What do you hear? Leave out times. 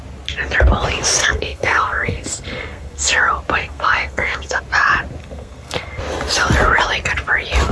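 Close-miked mouth sounds of licking and sucking on a frozen Creamsicle ice pop: soft wet slurps, smacks and lip clicks in short irregular runs.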